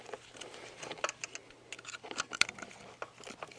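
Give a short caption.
Small metal parts being handled: light clicks and scrapes as a cut-down nail is test-fitted into a metal fitting.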